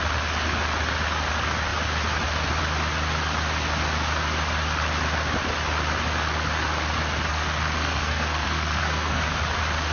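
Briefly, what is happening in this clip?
Light aircraft piston engine running on the ground with its cowling off, turning a new propeller.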